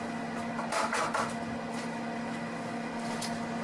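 Three quick knocks of kitchen cookware being handled, close together about a second in, over the steady hum of an open, preheated oven.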